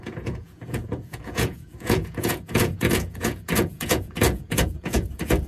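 A metal flange nut being spun by hand onto a threaded stud, close to the microphone: a quick, uneven run of small clicks and scrapes as fingers turn it. It gets busier and louder about one and a half seconds in.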